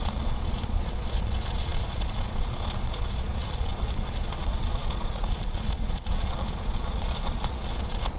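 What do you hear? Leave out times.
Stick-welding (SMAW) arc crackling steadily as an electrode burns along a joint on large-diameter steel pipe, with a low steady hum underneath.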